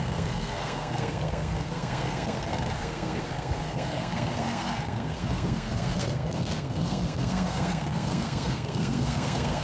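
Small gasoline engine of lawn-care equipment running steadily while cutting grass, with a few sharp clicks about two-thirds of the way through.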